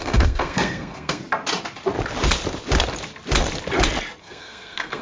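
A rapid series of loud bangs and crashes, about ten blows in four seconds, as things are struck and knocked about in a fit of anger, stopping about four seconds in.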